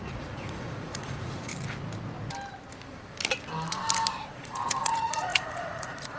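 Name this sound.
chicken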